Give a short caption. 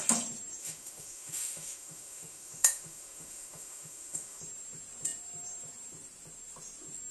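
Steel spoon clinking and scraping in a small steel bowl as poppy-seed paste stuck inside is loosened with a little water.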